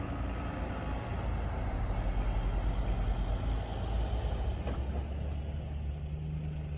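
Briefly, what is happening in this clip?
Heavy diesel earthmoving machinery running steadily: a Komatsu D58P crawler bulldozer working soil alongside a loaded dump truck.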